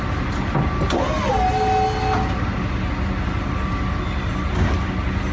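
A truck engine idles with a steady low rumble. There are a couple of sharp knocks about a second in, then a short tone that slides down and holds for about a second, and a louder thump near the end.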